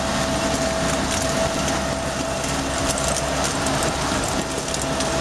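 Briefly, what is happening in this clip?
M151A2 military jeep's four-cylinder petrol engine running steadily at road speed, with a steady higher whine over the engine drone, mixed with heavy wind and road noise.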